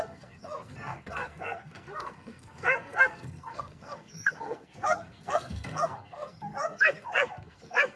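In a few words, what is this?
dog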